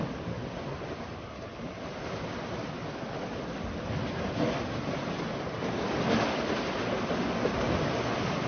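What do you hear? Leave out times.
Ocean waves washing in a steady noise that swells and fades.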